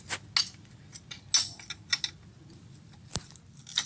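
Small metal parts clinking and clicking against each other as they are handled: about seven sharp, irregularly spaced clinks, the loudest about one and a half seconds in.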